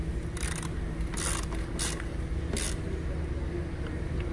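Ratchet with a 12 mm socket on an extension tightening a battery hold-down nut: a sharp click, then several short bursts of ratchet clicking at irregular intervals, over a steady low hum.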